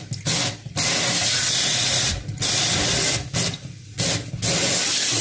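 Water hissing from a kitchen mixer tap's spray head onto a stainless steel sink. The stream breaks off briefly several times, about half a second in, near the middle and toward the end, as the head is pressed and moved.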